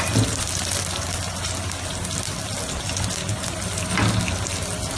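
Feteer dough, greased with ghee, sizzling on a hot metal baking tray: a steady frying hiss scattered with small crackles and a few louder pops while the underside browns.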